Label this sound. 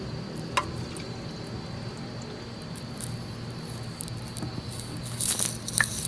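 oil filter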